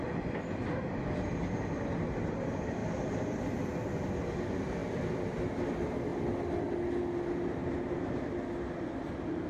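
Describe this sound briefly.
A JR West 115-series electric multiple unit running along the platform.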